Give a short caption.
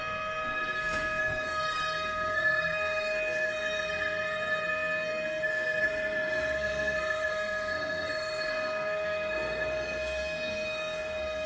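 Experimental noise piece.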